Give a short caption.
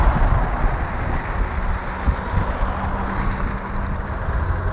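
Heavy-haulage trucks, Mercedes and Scania tractor units pulling low-loader trailers, driving past one after another, their diesel engines swelling as each one comes close.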